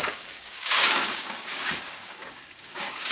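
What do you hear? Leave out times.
Clean-up handling noises: scattered knocks and clinks as a long wooden pole is worked over the top of a brick stove.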